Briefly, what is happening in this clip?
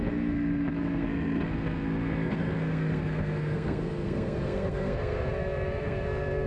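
Onboard sound of a litre-class four-cylinder naked motorcycle lapping a race track.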